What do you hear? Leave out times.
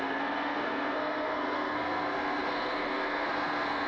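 Sound module of a radio-controlled Hitachi Zaxis excavator model playing a steady diesel engine sound through its speaker, its pitch stepping slightly up and down as the machine digs. Under it runs a steady mechanical hum.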